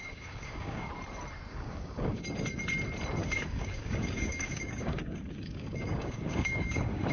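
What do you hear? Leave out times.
Mountain bike riding down rocky dirt singletrack, heard from a camera on the rider or bike: tyres crunching over loose rock, the bike and mount rattling and clattering, and wind on the microphone.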